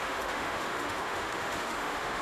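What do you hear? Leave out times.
Steady rain, an even hiss with no letup.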